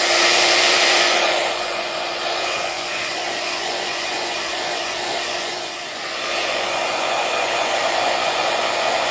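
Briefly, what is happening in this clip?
Steady hair-dryer-like whir of an iTeraCare handheld wand's fan blowing warm air, with a constant hum.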